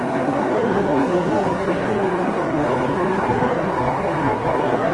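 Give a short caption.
Sotetsu 11000 series electric train running, heard from inside the motor car: a steady rumble of wheels on rails.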